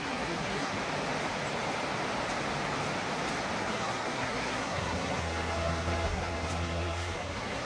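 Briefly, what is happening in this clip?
Steady, loud rush of a rainforest creek and waterfall, water pouring over rocks.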